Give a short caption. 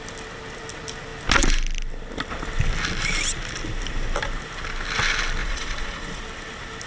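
Band-powered speargun firing underwater.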